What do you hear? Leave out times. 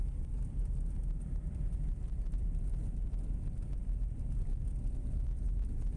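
Steady low rumble of a vehicle driving on a snow-covered road, heard from inside the cab: engine and tyre noise.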